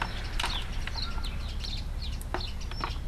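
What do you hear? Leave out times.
Small birds chirping rapidly and repeatedly in the background, with a few sharp clicks and knocks from hand work over a steady low rumble.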